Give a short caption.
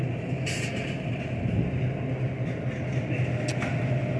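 Shopping cart rolling along a supermarket floor, a steady rumble over the low hum of the refrigerated meat cases, with a few light clicks and rattles.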